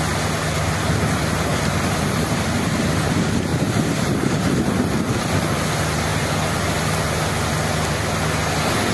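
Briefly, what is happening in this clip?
Heavy rain pouring onto a paved street, a steady dense hiss of drops splashing on the wet road over a low steady hum.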